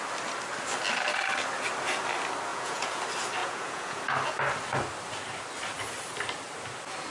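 Bamboo folding camp table with aluminium legs being handled: a short scrape or rub about half a second in, then three sharp knocks in quick succession a little past the middle, as the board and its metal fittings are set down and moved.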